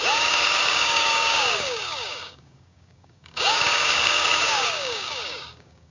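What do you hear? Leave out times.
Hand-held power drill with a small bit drilling pilot holes for barb tees into a 1/2-inch plastic irrigation hose.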